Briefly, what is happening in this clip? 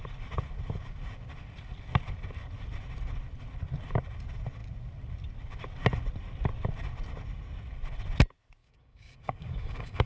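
Wind and water noise on a small boat at sea, a steady low rumble, with irregular knocks and clicks from handling a baitcaster reel, line and the boat's gear.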